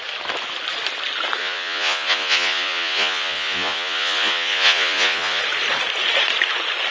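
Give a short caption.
Creek water running over a shallow riffle, a steady rushing hiss that grows slightly louder, with a few light clicks and crunches scattered through it.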